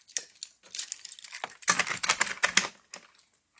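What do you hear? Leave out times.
Plastic toy trains and pieces being handled on a plastic playset.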